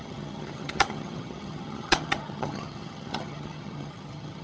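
Plastic front bumper cover clicking and knocking as its side is pressed by hand over the mounting bracket: a handful of sharp clicks, the strongest about a second in and just after two seconds.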